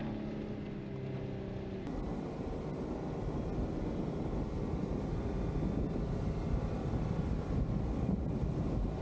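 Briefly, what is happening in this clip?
Jeep Wrangler JK's V6 engine running as it drives through snow, with tyre and wind noise.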